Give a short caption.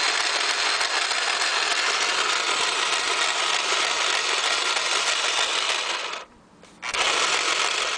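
Vintage TOMY toy sewing machine running.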